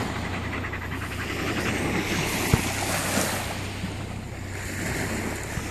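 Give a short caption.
Small waves washing in and out on a pebble shore: a soft steady rush that swells a few times.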